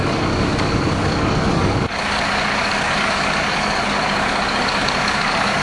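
Truck engine idling steadily. About two seconds in the sound drops suddenly to a quieter, even hum that continues.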